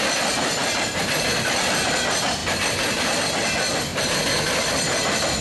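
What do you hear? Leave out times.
Steel coal gondola cars of a freight train rolling over a railroad diamond crossing, their wheels pounding across the crossing in a loud, continuous clatter with scattered sharper knocks.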